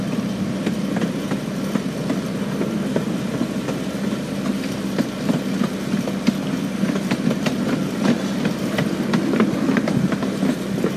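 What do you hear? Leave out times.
Riding on a 1/3-scale miniature train: the locomotive runs with a steady low hum while the cars' wheels click and rattle irregularly over the track.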